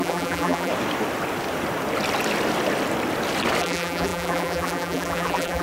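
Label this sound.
water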